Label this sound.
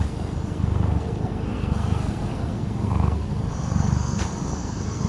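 cat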